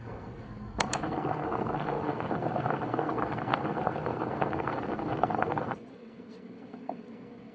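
Diced potatoes boiling hard in a stainless steel pot of water: a dense, busy bubbling. It starts suddenly with a sharp click about a second in and cuts off abruptly near the end.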